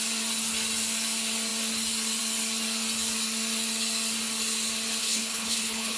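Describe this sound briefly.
WATERJET WF 1630 CNC water jet cutter running, its high-pressure jet giving a loud steady hiss with a steady hum underneath.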